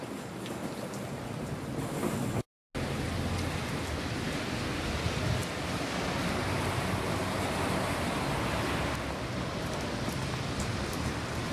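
Steady rain falling on wet pavement, with the sound cutting out briefly about three seconds in.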